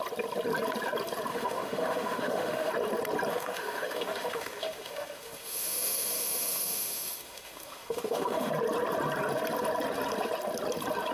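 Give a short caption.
Scuba diver breathing through a regulator, heard underwater.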